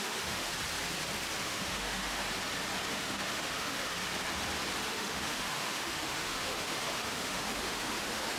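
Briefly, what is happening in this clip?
Nissan Patrol's engine running under load while its tyres spin in deep mud, flinging muddy water in a steady loud rush that covers the engine note.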